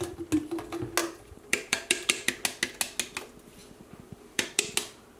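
Blender cup knocked repeatedly against the rim of an aluminium pot to shake out thick blended hibiscus flowers: a quick run of sharp taps, about six a second, then two more near the end.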